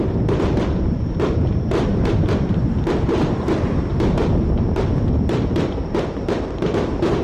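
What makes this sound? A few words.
fireworks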